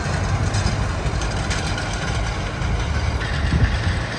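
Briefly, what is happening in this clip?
Fendt tractor engine running steadily under load while pulling a disc-and-roller tillage implement through soil, with a deep rumble that swells and eases and a few sharp clicks from the implement.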